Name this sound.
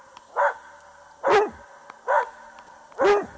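dog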